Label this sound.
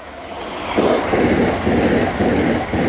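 train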